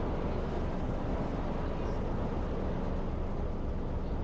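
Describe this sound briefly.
Passenger ferry's engines running with a steady, loud low rumble and dense noise.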